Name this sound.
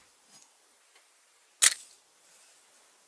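file, sandblaster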